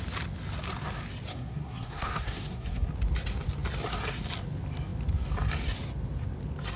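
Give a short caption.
Wooden board scraped across loose river sand to level it, a scratchy rasping that comes and goes with each stroke, over a low steady rumble.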